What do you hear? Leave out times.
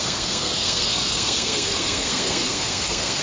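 Shallow river rushing over rock ledges and small rapids: a steady wash of flowing water.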